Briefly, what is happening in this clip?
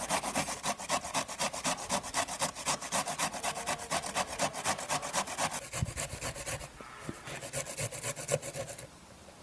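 Beetroot grated on a flat metal hand grater into a glass bowl: rapid, steady rasping strokes.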